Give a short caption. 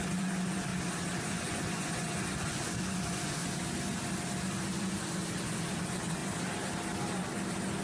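A DP–WR-85 plastic film recycling line with shredder and pelletizer running steadily: a loud, even machine drone with a strong low hum and a fainter higher tone that comes and goes.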